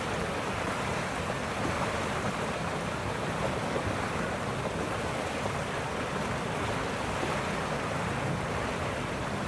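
A steady rushing noise, even and unbroken, like running water, that starts and stops abruptly.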